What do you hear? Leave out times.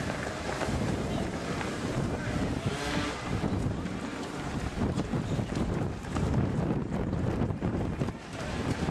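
Footfalls of a large pack of runners on asphalt, mixed with bystanders' voices and a low wind rumble on the microphone.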